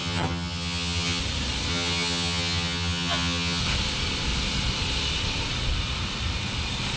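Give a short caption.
Steady low rumble and hiss of industrial noise from a neighbouring steel factory.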